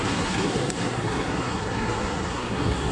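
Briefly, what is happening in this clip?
Sea waves breaking and washing over coastal rocks, with wind noise on the microphone.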